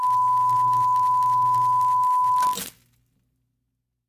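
Television test-pattern tone effect: a steady high-pitched beep over crackling static and a low buzz, cut off about two and a half seconds in by a brief burst of static.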